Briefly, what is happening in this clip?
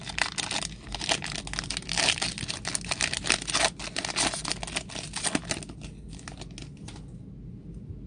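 Foil trading card pack being torn open and crinkled by hand.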